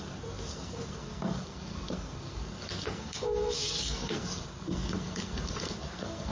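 Small wooden strips and hand tools set down and handled on a tabletop: a string of light knocks and taps, with a brief sliding hiss about three and a half seconds in.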